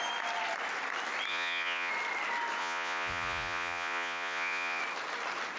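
A large audience applauding, a dense steady clapping that eases off slowly toward the end.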